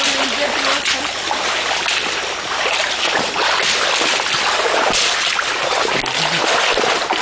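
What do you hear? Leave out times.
Footsteps wading through shallow water and mud, with irregular splashes and sloshes from several walkers.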